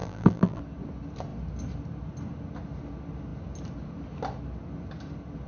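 A spoon clinking and knocking against a cooking pan while thin curry broth is stirred: two sharp clinks just under half a second in, then scattered lighter ones, over a steady low hum.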